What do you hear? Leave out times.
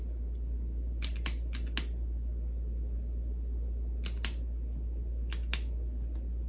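Click-pen applicator of a Grande Lips Hydrating Lip Plumper being clicked again and again to pump product up to the brush tip: sharp plastic clicks, mostly in quick pairs, in a few bursts with pauses between. The pen takes many clicks before any product comes out. A steady low hum runs underneath.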